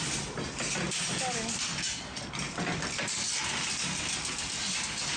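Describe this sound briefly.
Metal shopping trolley released from a coin lock and pushed over paving slabs: clanks and clicks of the lock, chain and wire frame.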